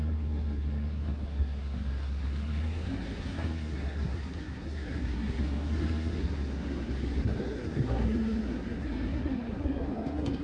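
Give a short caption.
Off-road 4x4 engine running at low speed while crawling over rough trail, its note rising and falling with the throttle.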